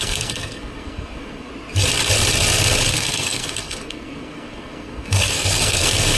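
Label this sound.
sewing machine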